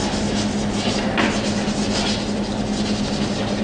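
Chalk writing on a blackboard: faint scratching strokes, with one sharper tap of the chalk about one and a half seconds in.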